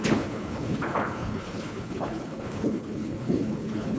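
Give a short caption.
A few irregular knocks and thuds.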